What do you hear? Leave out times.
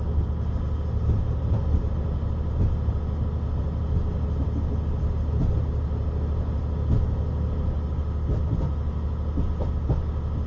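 Train running along the track, heard from the cab: a steady low drone and rumble from the locomotive and the wheels on the rails.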